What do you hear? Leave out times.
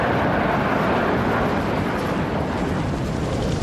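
Jet aircraft flying past.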